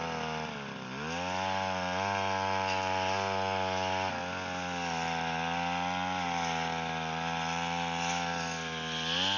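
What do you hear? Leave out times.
Backpack brush cutter engine running steadily at cutting speed while clearing grass.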